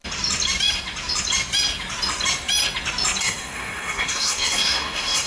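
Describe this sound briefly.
Finches calling.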